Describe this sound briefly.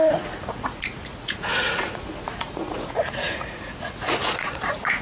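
A baby biting and sucking on a lemon wedge: scattered wet mouth clicks and smacks.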